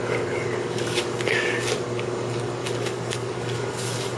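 Loose sheets of paper rustling and crinkling under cats' paws as they walk across pages spread on a wooden floor. There are a few light ticks and one sharper click about one and a half seconds in, over a steady low hum.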